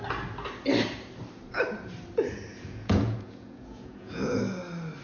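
A few sharp knocks and thumps, about four in the first three seconds, the loudest a little after three seconds in, as wooden dining chairs are bumped and shifted. A short sound with a falling pitch follows near the end.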